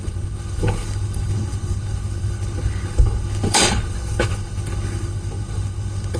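A few light knocks on a wooden cutting board, the loudest a sharp one about four seconds in as a whole potato is set down on it, over a low steady hum.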